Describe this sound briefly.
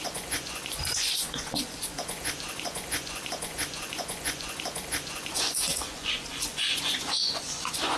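A dachshund eating soft chicken-and-tofu food off a slate board.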